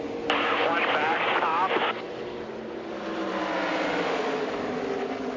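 A pack of NASCAR Xfinity stock cars with V8 engines running at full throttle in a steady drone as the field takes the green flag. About half a second in comes a short spotter's call over the team radio.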